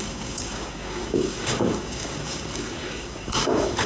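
Hands kneading soft glutinous rice flour dough in a plastic mixing bowl: a few short, soft squishes and knocks.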